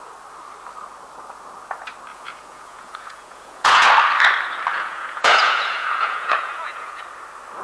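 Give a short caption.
Explosions from an air raid on an airfield.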